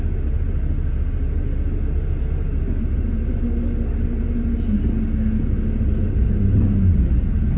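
Double-decker bus engine rumbling low and steady, heard from inside the bus in slow stop-start traffic, swelling a little about six seconds in.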